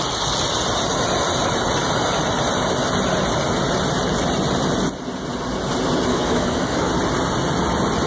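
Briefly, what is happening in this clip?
HO scale model freight train running along the track close by.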